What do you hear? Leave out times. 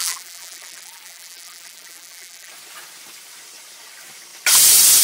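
Two spells of loud, even hissing from cooking on the fire.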